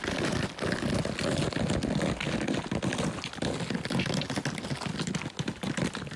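Footsteps crunching and clattering on loose rock, a dense run of irregular clicks and scrapes as people walk a rough rocky path.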